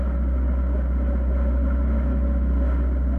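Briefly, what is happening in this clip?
Motor cruiser's engine running steadily at constant low speed under way: an even drone with a strong low rumble and a few steady tones above it.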